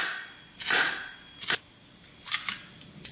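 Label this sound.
knife chopping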